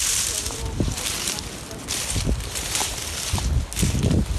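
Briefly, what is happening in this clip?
Footsteps through a field of dry standing soybean plants: the brittle stalks and pods rustling and crackling against the legs, with an uneven low thump at each step.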